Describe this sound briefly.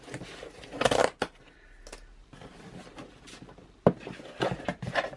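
Cardboard shipping box being opened by hand.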